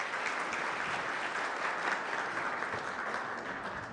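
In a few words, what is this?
audience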